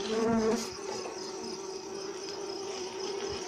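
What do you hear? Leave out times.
Bees buzzing in a faint, steady hum inside their tree-hollow nest while a hand reaches in to pull out comb.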